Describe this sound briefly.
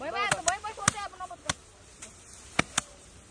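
Sharp, irregular thwacks of grain sheaves being beaten by hand to thresh out the grain, about eight strikes.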